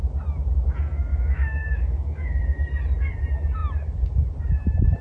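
Birds calling: several drawn-out high calls and short cries over a low rumble of wind on the microphone, with a brief thump about four and a half seconds in.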